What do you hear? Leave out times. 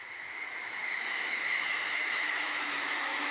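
A train passing.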